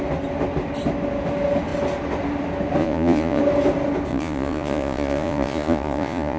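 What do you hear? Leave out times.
Class 170 Turbostar diesel multiple unit heard from inside the vestibule while running: a steady hum of the underfloor diesel engine over the rumble of wheels on rail.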